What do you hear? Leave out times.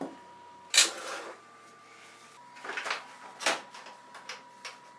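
Plastic body panels and the engine cover of a lawn tractor being handled.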